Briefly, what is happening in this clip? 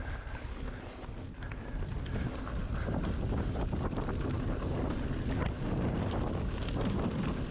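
Wind buffeting the microphone of a bike-mounted camera while a mountain bike rides fast down dirt singletrack, with scattered clicks and knocks from the bike and tyres over rough ground.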